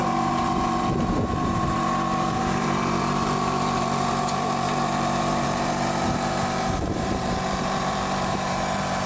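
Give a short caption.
A small machine running with a steady hum made of several held tones.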